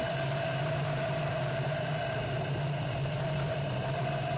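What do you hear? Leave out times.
Home-built off-road buggy's engine running at a steady cruising speed on a gravel road, a constant drone that hardly changes in pitch.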